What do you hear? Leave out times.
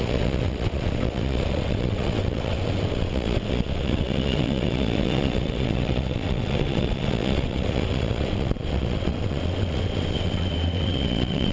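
Triumph Tiger 800 XC's three-cylinder engine running while riding, its pitch rising and falling as the rider works the throttle through the bends, over a heavy rush of wind and road noise on the bike-mounted microphone.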